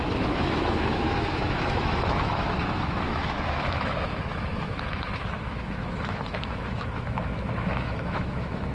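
Four-wheel drive moving slowly along a rough dirt track: a steady low engine and tyre rumble with scattered small clicks and crackles of stones under the tyres.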